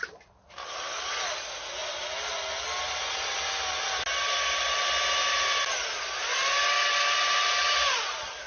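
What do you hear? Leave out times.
Handheld electric paddle mixer, a construction-site cement mixing drill, running with its paddle in a bucket of sugar water being mixed as bee feed.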